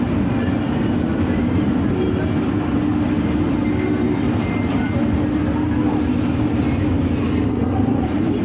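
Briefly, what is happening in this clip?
Mall escalator running with a steady mechanical hum and rumble, with shoppers' voices mixed in.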